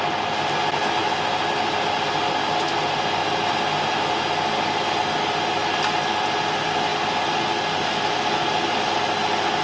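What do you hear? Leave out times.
Warco WM180 mini lathe running steadily while turning down steel bar stock: an even whine with a strong mid-pitched tone over the hiss of the cut.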